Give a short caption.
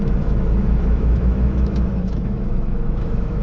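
Lorry diesel engine running, heard from inside the cab.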